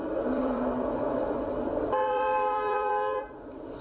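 A sports car draws closer, its engine and road noise growing louder, then its horn sounds once, a steady blare lasting just over a second.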